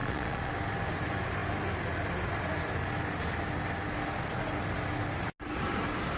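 Electric dough kneader running steadily, its arm turning through wheat-flour dough in a stainless steel bowl. The sound breaks off for an instant near the end.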